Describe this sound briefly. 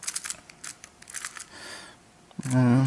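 A Rubik's cube being turned quickly by hand: a rapid run of plastic clicks and clacks as its layers snap round.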